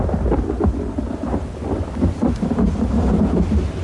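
Thunderstorm: thunder rumbling low, coming in suddenly, with rain beneath it.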